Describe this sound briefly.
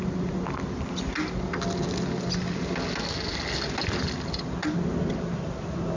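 Powered wheelchair's drive motors humming low and steady as it rolls over tarmac, with about five sharp clicks at irregular intervals.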